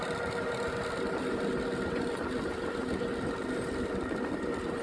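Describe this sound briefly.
Engine of a small road vehicle running steadily while driving.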